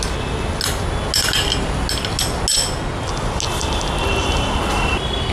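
Metal spoon clinking against a small glass bowl as chopped tomato is scooped out into a steel mixing bowl: a handful of short clinks, mostly in the first three seconds, over a steady low background rumble.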